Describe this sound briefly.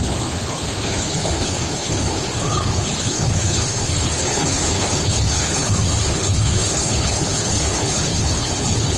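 Gulab jamun dough balls deep-frying in hot oil in a pan, giving a steady sizzle and bubbling.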